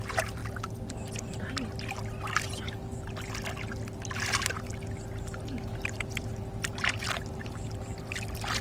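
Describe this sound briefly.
Muddy water sloshing and splashing in irregular, faint bursts as hands and a plastic basket scoop through a shallow pool of mud.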